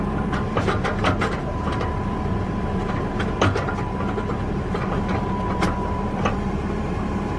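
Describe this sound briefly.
Fendt tractor running steadily while creeping forward slowly with a grain-bag extractor in tow, a constant high whine over the engine hum. Scattered clicks and knocks run through it.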